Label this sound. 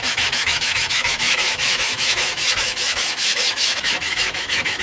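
sanding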